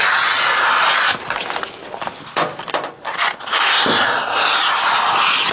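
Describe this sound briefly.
Scissors trimming excess application tape off a sheet of vinyl lettering.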